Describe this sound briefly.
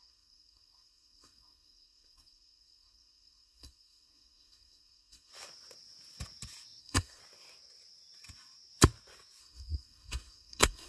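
A tool striking bamboo in irregular sharp blows, about twenty of them, some much louder than others.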